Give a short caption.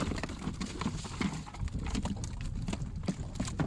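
Small fishing boat underway, its hull knocking and slapping irregularly on the waves over a steady low rumble, with wind buffeting the microphone.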